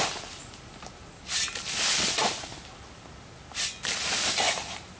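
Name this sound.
shovel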